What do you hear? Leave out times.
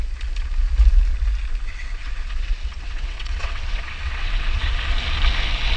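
Wind rumbling on an action camera's microphone while riding a mountain bike, with the hiss of tyres rolling over a gravel trail.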